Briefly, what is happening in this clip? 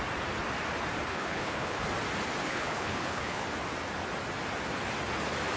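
A steady rushing hiss with no distinct strokes or tones.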